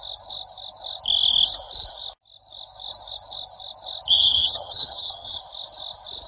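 Insects chirping in a rapid pulsing trill over a soft hiss, broken by sharp knocks about every three seconds. The knocks are the loudest sounds. The whole pattern repeats like a looped nature-sound track.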